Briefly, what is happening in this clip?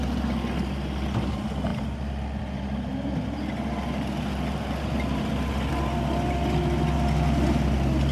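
2017 Takeuchi TL8CRN tracked skid steer running.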